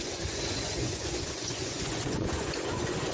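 Wind buffeting a phone's microphone outdoors, an uneven low rumble that rises and falls.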